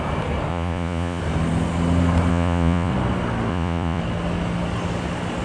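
Airbus A320 jet airliner taxiing: a steady hiss and rumble of jet engines, with a low engine hum that grows louder and then drops in pitch about two and a half seconds in.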